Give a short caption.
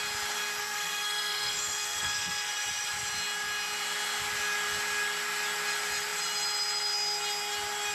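X-Carve CNC router's spindle running steadily as its cutter mills a bar clamped on the bed.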